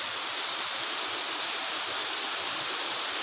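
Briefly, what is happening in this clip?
Rushing water of a rocky mountain stream, a steady, even rush.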